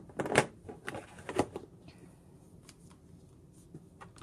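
Several sharp plastic clicks and light rattling as Blick Illustrator markers are handled and put back into their clear plastic case, the loudest click about half a second in.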